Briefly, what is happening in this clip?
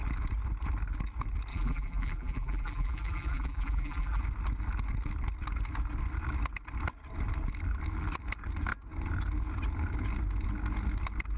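Mountain bike riding over a dirt trail: a steady rumble of wind on the microphone and tyres rolling on dirt, with a few sharp knocks and rattles from the bike over bumps.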